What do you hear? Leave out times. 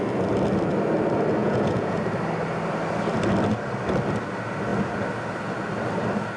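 A car on the move, with engine and tyre noise on the road.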